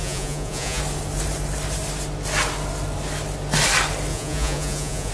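Hands rubbing and turning crumbly semolina dough, mixed with butter and margarine and dampened, in a large bowl: a soft gritty rustle, with a couple of louder scrapes about two and three and a half seconds in. The dough is being worked until it begins to clump. A faint steady hum runs underneath.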